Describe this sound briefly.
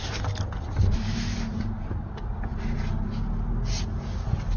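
Paper pages of a printed manual being handled and turned, rustling, with a few light clicks, over a steady low hum.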